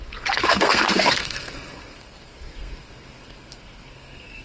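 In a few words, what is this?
water splash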